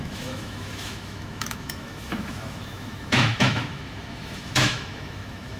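Two sharp knocks about a second and a half apart, the first followed quickly by a smaller second hit, over a low steady hum.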